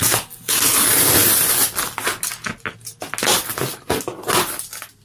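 Brown packing tape slit with a utility knife and peeled off a cardboard box, with a long tearing rip about a second in and rustling of the cardboard. Two sharp knocks follow near the end.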